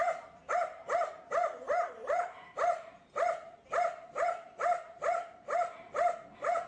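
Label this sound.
dog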